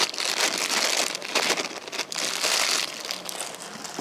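Irregular crinkling and rustling as fingers sprinkle diced raw onion over a herring fillet on a plate, in uneven bursts.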